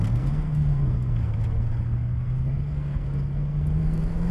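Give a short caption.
Mitsubishi Starion's turbocharged four-cylinder engine heard from inside the cabin, pulling hard up through the gears.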